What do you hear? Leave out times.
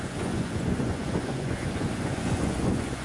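A pair of diesel sugar-cane locomotives hauling a rake of empty cane bins past, with engines running and bins rattling along the track.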